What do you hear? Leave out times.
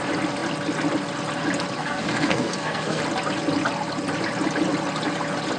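Aquarium water trickling and splashing steadily as it drains into the sump of a large cichlid tank system, with a faint steady hum underneath.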